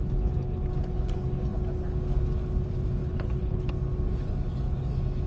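Steady cabin noise of a parked Airbus A330-200: a constant low rumble with a steady hum over it and a few faint ticks.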